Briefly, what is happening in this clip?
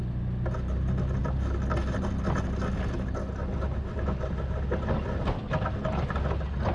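Can-Am Defender HD7's single-cylinder engine running in four-low as the front steel plow pushes snow, its pitch rising and falling a few times.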